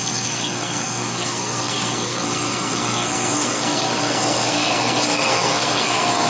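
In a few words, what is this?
birds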